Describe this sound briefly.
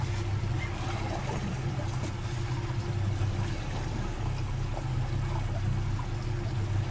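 Boat's outboard engines idling with a steady low hum, and water lapping and trickling.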